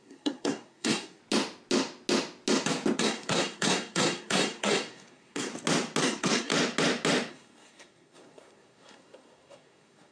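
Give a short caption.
Small hammer tapping brads into a thin wooden strip on the back of a mirror frame. A few scattered knocks come first.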